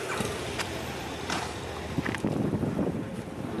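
Tour coach driving slowly through a town street: a steady engine and road rumble heard from inside, with a few light knocks.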